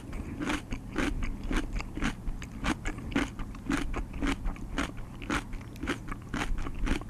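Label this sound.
chewing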